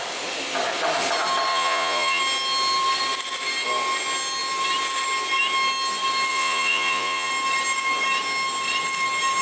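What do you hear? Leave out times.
LH-5101-S CNC router's spindle running with a steady high-pitched whine as its bit routes through a wooden board.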